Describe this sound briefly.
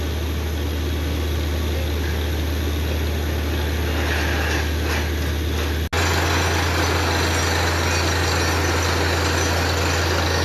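Borewell drilling rig's heavy diesel engine and air compressor running with a steady deep drone.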